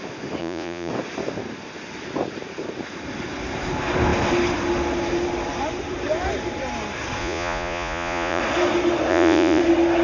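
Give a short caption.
Boeing 787-8 Dreamliner's jet engines in reverse thrust during the landing rollout.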